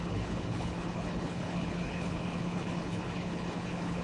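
A steady mechanical hum: a constant low tone under an even hiss, unchanging throughout.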